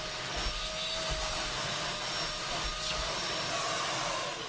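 Kärcher wet-and-dry vacuum cleaner running with a steady rushing noise; near the end it is switched off and begins to wind down, its pitch falling.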